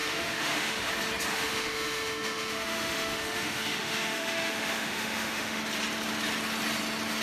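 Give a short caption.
Horizontal hydraulic baler running.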